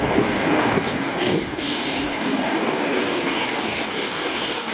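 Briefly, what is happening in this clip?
Electric multiple-unit passenger train passing close by: wheels rumbling and clacking over the rails.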